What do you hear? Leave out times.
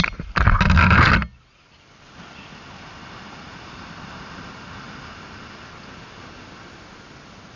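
Camera handling noise.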